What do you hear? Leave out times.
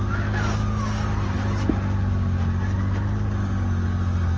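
Can-Am Maverick X3 side-by-side's turbocharged three-cylinder engine running at low, steady revs while the machine creeps down a steep slope.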